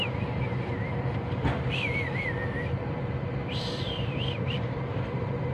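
Steady low rumble of street background noise, with several short high chirps coming and going over it.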